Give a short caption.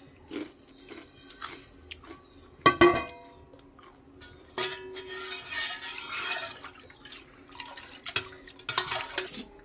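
Aluminium cooking pot, lid and ladle clattering: scattered knocks and scrapes of metal on metal.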